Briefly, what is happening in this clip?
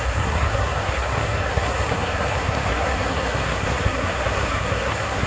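2015 Volvo VNL semi-truck's diesel engine idling steadily.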